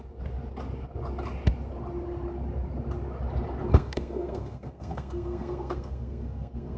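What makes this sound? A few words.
room hum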